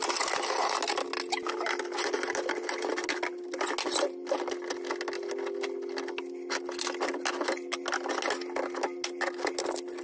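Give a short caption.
Screws being backed out of a countertop ice maker's metal and plastic housing with a cordless impact driver and a screwdriver, in short irregular spurts, amid clicks and rattles of screws and loosened panels being handled. A faint steady hum runs underneath.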